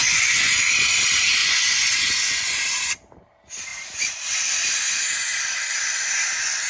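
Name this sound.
air blow gun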